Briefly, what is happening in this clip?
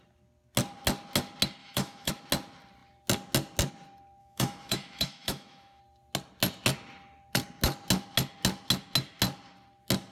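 A hammer tapping a bearing back into a compressor pump's drive pulley at the connecting-rod end. The taps are light and quick and come in short runs of several strikes with brief pauses, worked evenly around the bearing to seat it. Each run leaves the metal ringing.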